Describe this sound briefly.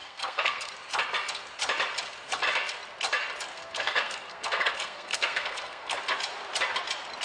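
Metal parts of a pressed-out front wheel bearing and hub clicking, knocking and scraping against each other and the steel press bed as they are worked free by hand.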